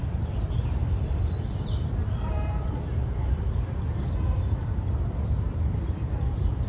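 Small birds chirping in short falling notes now and then over a steady low rumble.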